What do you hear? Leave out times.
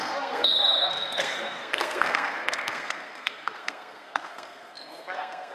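Indoor basketball game in an echoing gym: the ball bouncing on the hardwood court, sneakers squeaking, and indistinct shouts from players and spectators.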